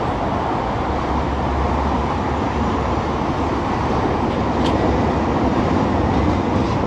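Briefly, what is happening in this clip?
SkyTrain Mark II train approaching and passing close by.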